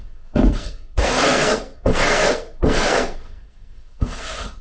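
Steel trowel scraping thinset mortar across a foam backer board in about five strokes, one brief and the rest longer. The flat side of the trowel is burning in, or keying, a thin coat into the substrate so that the tile will bond.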